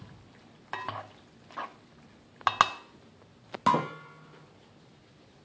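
A ladle and kitchenware knocking and clinking against a pot as cooked penne is stirred: about five sharp knocks roughly a second apart. The last, about three and a half seconds in, is the loudest and rings briefly.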